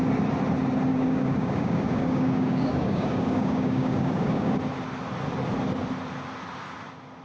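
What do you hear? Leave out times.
Locomotive running as it eases up to a passenger coach for coupling.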